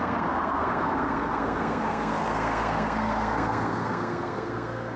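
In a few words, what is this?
car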